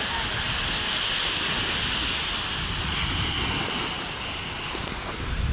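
Steady sea surf washing on the shore mixed with wind rumbling on the phone's microphone, with a few sharp knocks from handling near the end.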